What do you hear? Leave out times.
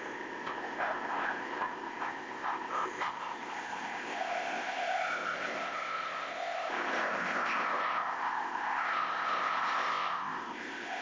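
Electric juicer motor running, its pitch repeatedly sagging and recovering as produce is pushed through it.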